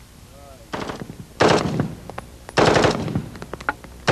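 Colt M16 in .223 fitted with a DTA Mil/Brake muzzle brake firing three short fully automatic bursts, a little over a second apart, after a fainter single report.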